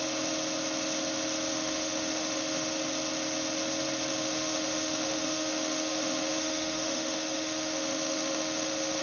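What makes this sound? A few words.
lathe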